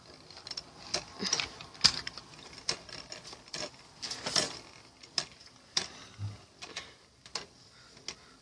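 Two metal Beyblade spinning tops, Phantom Orion and L-Drago, spinning in a plastic Beyblade stadium: a faint steady whir with irregular sharp clicks, about two a second, as the tops clash.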